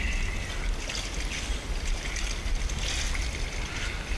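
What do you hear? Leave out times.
Low rumble of wind buffeting the camera microphone, with lake water lapping against the rocky shore and occasional light scrapes and knocks on rock as the climber moves.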